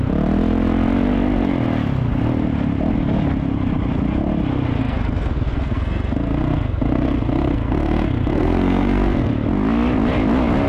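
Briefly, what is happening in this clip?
Dirt bike engine being ridden hard off-road. It revs up and down again and again as the throttle is worked, loud and unbroken.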